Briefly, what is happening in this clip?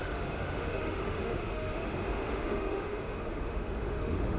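Street traffic rumble with an electric tram passing.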